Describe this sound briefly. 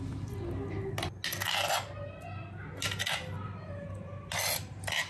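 Steel kitchenware clattering in about five separate knocks, some ringing briefly.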